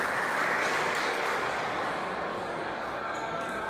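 Onlookers clapping and talking after a point, the noise slowly dying away. Near the end come a few light clicks of a table tennis ball.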